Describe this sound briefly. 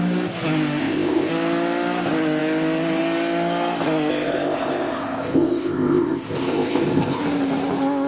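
BMW E46 rally car engine revving hard at full throttle, the pitch climbing and dropping sharply at each gear change, again and again.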